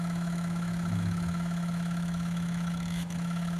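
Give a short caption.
Tormach 1100MX CNC mill milling an aluminium blank under coolant spray.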